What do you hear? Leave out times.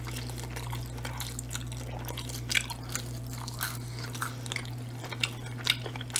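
Close-miked wet chewing, biting and lip-smacking of people eating chicken wings and pizza, full of quick sharp wet clicks, over a steady low hum.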